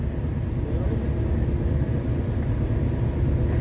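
Steady low rumble of an approaching CSX freight train's diesel locomotives, with a faint steady hum over it.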